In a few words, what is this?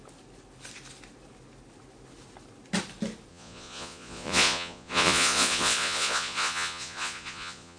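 paper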